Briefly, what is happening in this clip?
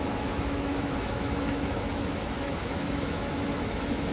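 Train running, a steady rumble with a steady low hum through it.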